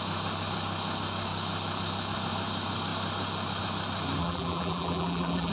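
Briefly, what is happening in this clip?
A crushed aerosol can hissing steadily as gas escapes from it, over a truck engine idling.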